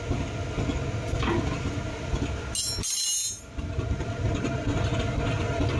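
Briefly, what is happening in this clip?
Kitchen sounds at a gas hob: a steady low rumble under light clinks of steel spoons and spice-box lids.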